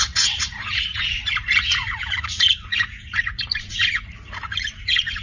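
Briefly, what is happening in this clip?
A pair of budgerigars chattering and warbling: a fast, unbroken run of short chirps, squeaks and clicks with a couple of brief pauses. This is the courtship chatter of budgies flirting.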